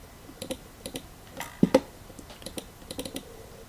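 Computer keyboard and mouse clicking: light, irregular clicks, often in pairs or short runs, with two sharper clicks about two seconds in.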